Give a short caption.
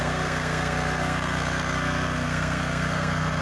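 Gasoline pressure washer's small single-cylinder engine running steadily.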